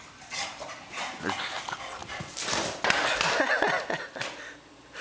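Adult English bulldog barking excitedly, a string of barks in quick succession that stops shortly before the end.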